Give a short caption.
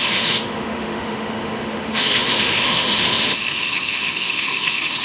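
DIY spark-erosion (EDM) machine eroding with a brass tube electrode under dielectric fluid.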